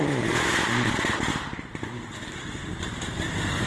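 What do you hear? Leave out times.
Mitsubishi Lancer Evolution rally car's turbocharged four-cylinder engine revving hard through the gears, its pitch climbing and dropping at each shift.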